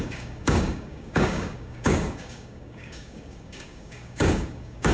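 A heavy dual-sided meat tenderizer pounding slices of elk roast on a wooden cutting board to tenderize the tough meat. Four thuds come about 0.7 s apart, then a pause of about two seconds, then two more thuds.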